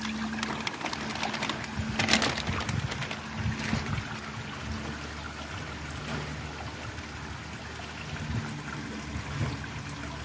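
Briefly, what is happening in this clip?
Water trickling steadily in a garden koi pond, under a steady low hum.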